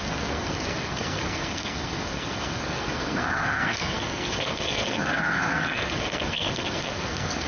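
Two faint, drawn-out bleating cries from an infant vervet monkey: the first about three and a half seconds in and the second a second later, slightly longer.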